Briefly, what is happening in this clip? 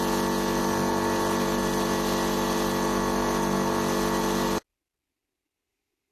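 Bench grinder spinning a wire brush wheel.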